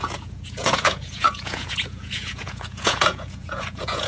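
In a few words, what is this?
coconut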